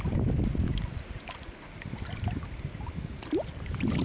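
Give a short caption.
River water splashing and swirling close to the microphone in a strong current, with wind buffeting the mic.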